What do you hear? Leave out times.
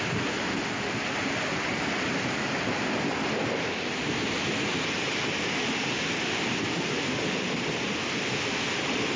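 Passenger train running through floodwater over the tracks, its wheels throwing up spray: a loud, steady rush of churning water.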